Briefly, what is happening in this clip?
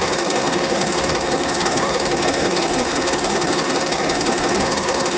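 Film projector running steadily: a constant mechanical whir with a few faint steady tones, the only sound on a silent game film transfer.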